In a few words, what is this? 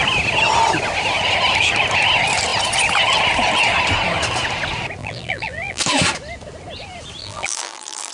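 sandgrouse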